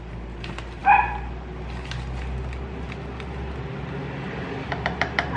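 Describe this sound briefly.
A dog barking.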